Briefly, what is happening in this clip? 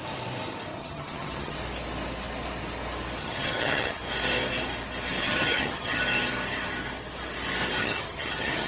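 Wood lathe running with a hand chisel scraping and cutting a spinning wooden cot leg.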